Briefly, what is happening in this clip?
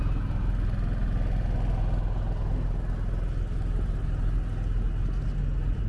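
Busy city street ambience: a steady rumble of road traffic.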